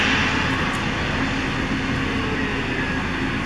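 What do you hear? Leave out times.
Gas drilling rig machinery running steadily: a constant mechanical hum with a low steady tone, a few faint high whines that rise and fall, and occasional light knocks.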